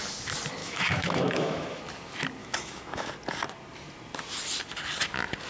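Scattered light knocks, clicks and scraping handling noises, with a brief murmured voice sound about half a second in.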